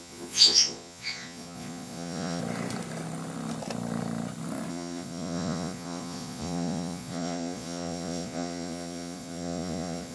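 Kitten purring steadily, starting about one and a half seconds in and fading near the end, after a few short clicks at the start.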